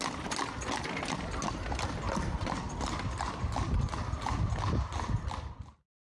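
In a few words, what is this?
horse hooves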